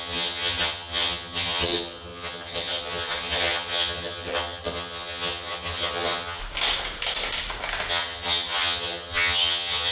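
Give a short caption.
Sterile surgical glove packet being peeled open and its paper wrap unfolded and handled: a continuous run of crinkling and rustling paper broken by many small taps and clicks.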